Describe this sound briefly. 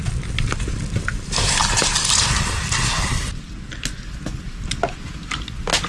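Kitchen cooking sounds: scattered sharp knocks and clicks of utensils.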